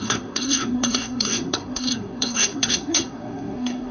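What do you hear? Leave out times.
Metal spoon scraping and clinking against a stainless steel frying pan as noodles are scraped out into a ceramic bowl.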